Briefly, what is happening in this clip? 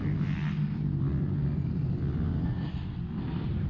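Motocross bikes' engines revving hard and easing off as they ride the track, several overlapping, their pitch rising and falling over and over.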